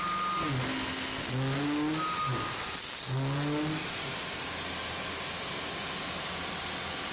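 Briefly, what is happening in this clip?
Nissan G35's 3.5-litre V6 making a full-throttle pull on a chassis dyno.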